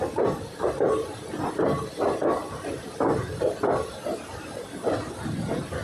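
Wheels of a slow-moving passenger train knocking over rail joints and points: a series of irregular clunks, about two a second, with a steadier rolling noise building near the end.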